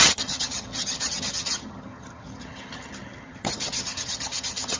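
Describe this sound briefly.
Band saw cutting a thick wooden heart shape.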